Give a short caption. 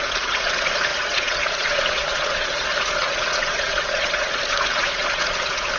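Steady rain falling, an even hiss with no distinct events, picked up by a trail camera's microphone.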